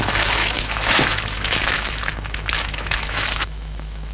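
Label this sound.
crackling noise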